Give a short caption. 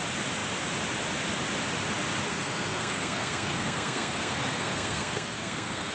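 Fast-flowing stream rushing over rocks below a waterfall.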